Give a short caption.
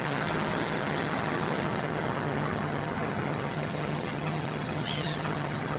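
Surf from a rough sea breaking on a rocky, pebbly shore.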